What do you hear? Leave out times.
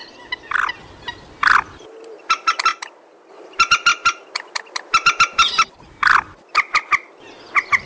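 Moorhen calling: runs of short, sharp clucking calls.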